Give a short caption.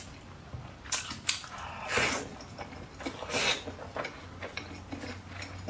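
A person chewing food close to the microphone.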